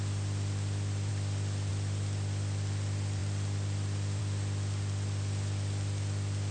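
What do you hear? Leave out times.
Steady low electrical hum with hiss, the noise floor of a silent film transfer with no recorded sound.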